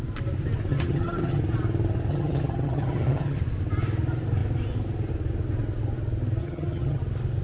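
A motor vehicle engine, most likely a motorcycle, running nearby with a steady low rumble that swells a little in the middle, with faint voices in the background.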